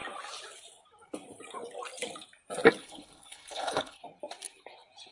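Water splashing and sloshing in irregular bursts around a small wooden canoe, with one sharp knock about two and a half seconds in.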